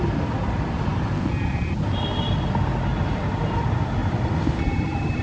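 Steady low rumble of distant road traffic, with a few brief high steady tones about one and a half seconds in and again near the end.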